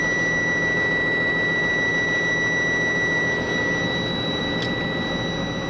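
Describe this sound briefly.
Diesel engine of a Freightliner vacuum street-sweeper truck idling steadily just after a cold start, heard from inside the cab.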